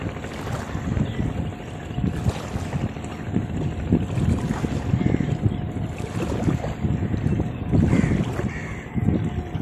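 Wind buffeting the microphone in an uneven low rumble, over a faint steady hum. A few faint, short high calls come through about halfway and near the end.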